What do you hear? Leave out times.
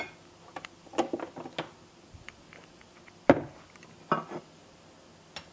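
Dishes and cutlery being handled on a kitchen counter: a plate, knife and cutting board set down and picked up. The result is scattered clinks and knocks, some briefly ringing.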